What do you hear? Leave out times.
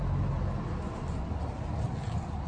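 Leafy greens being picked by hand.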